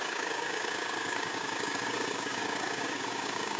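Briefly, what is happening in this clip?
Steady mechanical drone of an idling engine, with a constant hum over street background noise.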